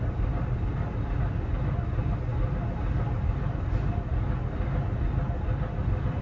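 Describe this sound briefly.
Steady low drone of a ship underway, its engine running with a faint steady hum, unchanged throughout.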